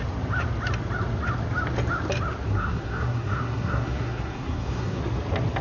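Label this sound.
metal parts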